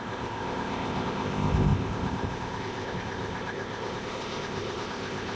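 An engine idling steadily, a constant hum.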